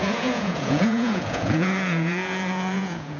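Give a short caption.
Rally cars at speed on a gravel stage, one after another, their engines held at high revs for stretches.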